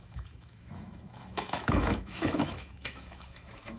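Small cardboard boxes being handled, with a short clatter of knocks and rustling about halfway through, the loudest a single sharp knock.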